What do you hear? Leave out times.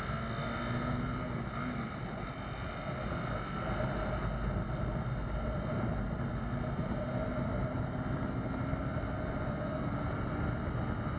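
Honda CBR250R's single-cylinder engine on its stock exhaust while riding at speed on a wet road, under steady wind noise and tyre hiss.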